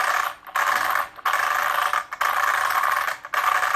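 Metallic rattling from the ZD Racing EX07 RC car's chassis and running gear being worked by hand, in about five bursts of under a second each.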